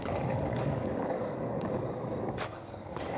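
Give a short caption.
Longboard wheels rolling over rough pavement: a continuous gritty rumble that swells and fades, with a few sharp clicks and knocks along the way.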